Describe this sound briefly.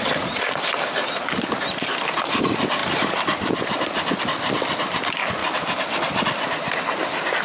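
Welsh corgi panting steadily, with a few short sharp knocks over it.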